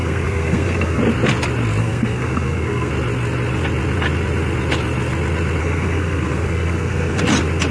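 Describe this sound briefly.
Ford 420 tractor-loader-backhoe's engine running steadily while it digs a trench, with a few short sharp knocks.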